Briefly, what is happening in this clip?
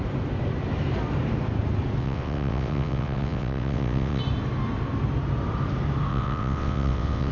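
Steady road traffic noise with vehicle engines running by.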